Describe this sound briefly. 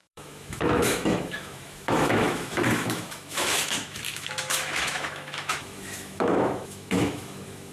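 Kitchen food-preparation clatter: a string of sharp clinks and knocks from a stainless steel bowl, utensils and a wooden chopping board.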